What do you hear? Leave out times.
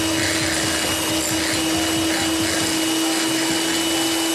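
Electric hand mixer running steadily, its beaters whisking egg whites in a glass bowl to beat them into stiff foam. It gives an even whir with a constant hum.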